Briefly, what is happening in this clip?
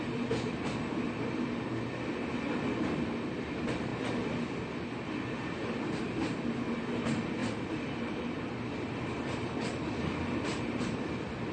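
Express passenger train running at speed over a steel truss river bridge, heard at the coach doorway: a steady rolling rumble of wheels on rail with frequent sharp wheel clicks.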